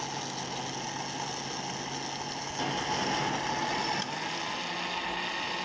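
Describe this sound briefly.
Electric blender motor starting up and running steadily, blending whole strawberries with water and sugar into juice.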